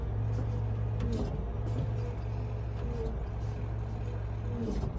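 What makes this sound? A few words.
wheel loader engine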